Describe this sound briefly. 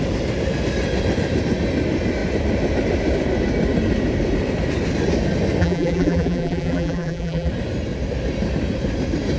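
Freight cars of a long mixed manifest train, boxcars and tank cars, rolling past close by. Their steel wheels make a steady, loud rumble on the rail, with occasional clicks over it.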